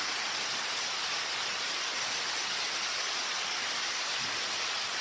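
Steady, even hiss with no speech.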